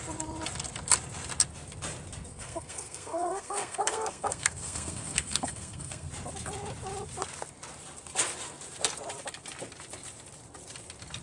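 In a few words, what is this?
chicken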